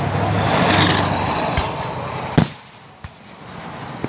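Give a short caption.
Fireworks going off.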